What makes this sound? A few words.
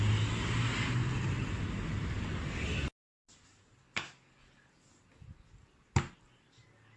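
traffic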